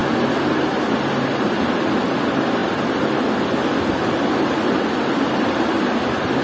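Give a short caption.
Steady even hiss with a faint low hum underneath, with no distinct events.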